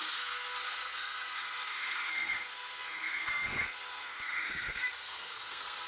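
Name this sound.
angle grinder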